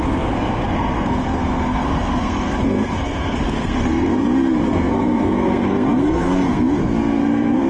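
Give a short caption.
Husqvarna TE300i 300 cc two-stroke dirt bike engine running under load on a trail, its pitch rising and falling again and again as the throttle is worked.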